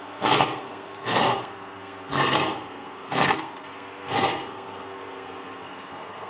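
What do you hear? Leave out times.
Male lion roaring.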